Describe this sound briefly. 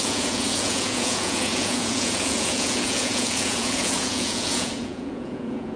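High-pressure water spray from a hose wand jetting onto a foam-covered rug and wet tiles as the soap is rinsed out.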